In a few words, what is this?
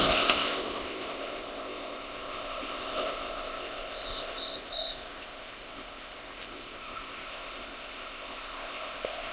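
water slide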